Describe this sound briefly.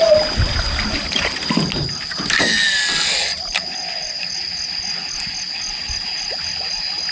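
Two casts with a fishing rod and reel.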